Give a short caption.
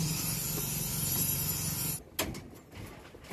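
Small petrol-engine concrete poker vibrator running steadily, its flexible shaft working fresh concrete to drive out air bubbles.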